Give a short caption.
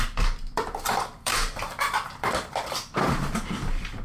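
Irregular clicks, taps and knocks of hands handling card packaging: a cardboard case box and a metal tin of hockey cards being moved, set down and opened.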